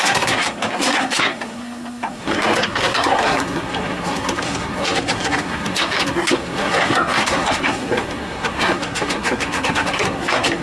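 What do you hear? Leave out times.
Irregular rustling, clicking and clattering of a 1972 Triumph GT6's wiring harness, its wires and connectors being tugged and worked free from behind the dashboard and knocking against the metal body.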